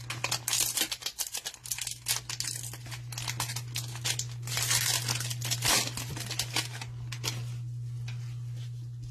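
Cellophane wrapper of a trading-card cello pack being torn open and crinkled by hand: a dense crackle of plastic film, with one sharp loud rip about five and a half seconds in. A steady low hum runs underneath.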